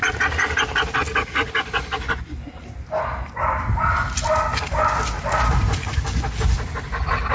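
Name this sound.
wolfdog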